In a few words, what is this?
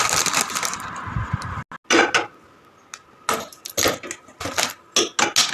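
cooking utensils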